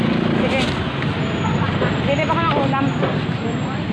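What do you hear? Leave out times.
Motorcycle engine running close by with a steady low rumble, with people's voices talking over it.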